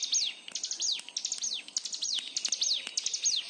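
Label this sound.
songbird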